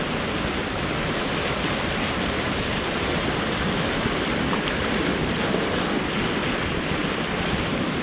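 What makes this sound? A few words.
river water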